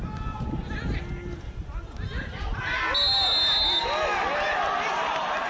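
Players and spectators shouting at a football match, the many voices swelling about two and a half seconds in. A referee's whistle is blown once, just under a second long, in the middle of the shouting.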